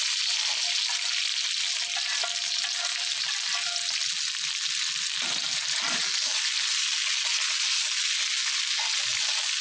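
Chopped red chillies, bird's eye chillies, shallots, garlic and tomato frying in a little hot oil in a steel wok, charring rather than grilling them: a loud, steady sizzle, with the spatula stirring them near the end.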